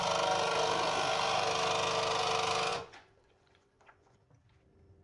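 Brasilia Lady espresso machine's vibratory pump running noisily while priming the boiler and pushing water through the group head. It cuts off suddenly about three seconds in, leaving a faint hum and a few light clicks.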